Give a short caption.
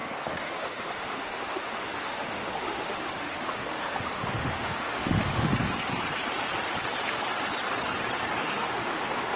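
Water rushing and splashing steadily over small rock-lined waterfalls in a stream.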